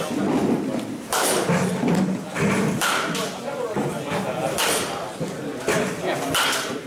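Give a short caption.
Baseball bat hitting balls into a batting cage net.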